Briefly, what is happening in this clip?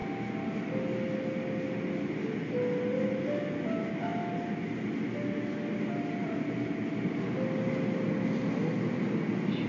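Automatic car wash running over the car, heard from inside it: cloth brushes scrubbing and water spraying and running down the glass, over a steady mechanical rumble.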